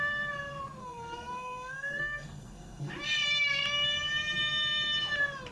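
Cat meowing in two long, drawn-out calls of about three seconds each, the first sagging then rising in pitch before it stops, with a short gap between them and a third call starting near the end.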